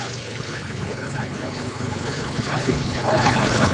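An engine running steadily, growing louder toward the end, with faint voices talking over it.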